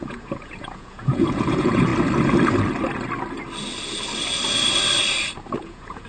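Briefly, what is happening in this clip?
Scuba regulator breathing, heard underwater: a hissing inhale through the demand valve.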